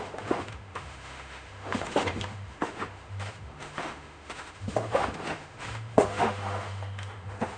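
Plastic packaging rustling and crinkling in short, irregular bursts as bagged items are lifted out of a cardboard box, over a low steady hum.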